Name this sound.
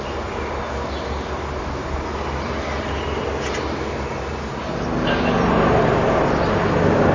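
airship engine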